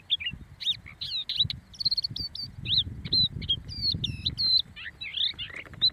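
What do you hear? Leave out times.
Crested lark singing: a long, fast run of fluid, warbling whistled phrases, high-pitched.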